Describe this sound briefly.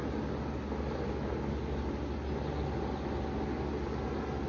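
A 2.5-ton Bard wall-hung heat pump running steadily in heat mode: a low, even hum under a constant rushing noise.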